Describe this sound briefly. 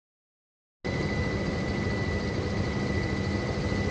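Military attack helicopters in flight: steady turbine whine over rotor noise.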